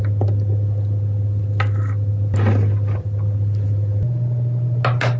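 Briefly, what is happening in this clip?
Metal offset spatula cutting through tiramisu and knocking and scraping against the glass Pyrex baking dish.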